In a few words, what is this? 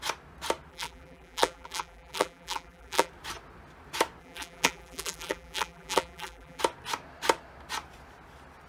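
plastic part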